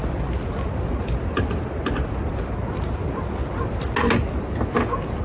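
Light tableware handling: faint scattered ticks, then a small ceramic cup set down on the table with a short double clack about four seconds in, and a softer knock just after.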